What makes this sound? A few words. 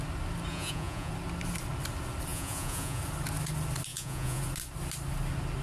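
smartphone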